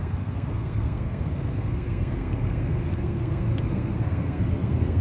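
Steady low rumble of road traffic with an engine running, and a faint hum coming in about halfway through.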